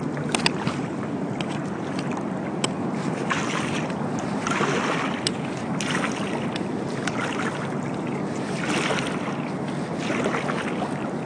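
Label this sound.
kayak paddling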